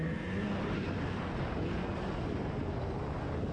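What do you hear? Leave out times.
A 2016 Polaris RMK 800's two-stroke twin engine, fitted with a Bikeman aftermarket exhaust can, running under way with its pitch rising and falling over and over as the throttle is worked.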